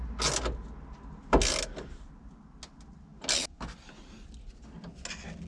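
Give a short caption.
Hand tools working on a car engine: scattered metal clinks and knocks.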